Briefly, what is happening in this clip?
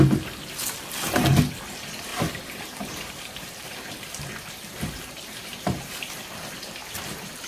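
Hammer driving a bamboo stake into the ground.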